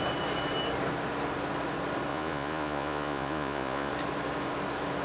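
Steady hum and rush of a light rail car's ventilation and onboard equipment while it stands at a station, heard from inside the car. A thin high tone stops about a second in.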